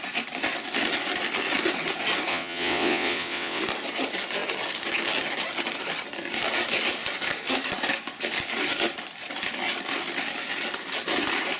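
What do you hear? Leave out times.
Latex twisting balloons squeaking and rubbing against each other as a long yellow balloon is wrapped and twisted around inflated balloons. The rubbery squeaks and crackles run continuously.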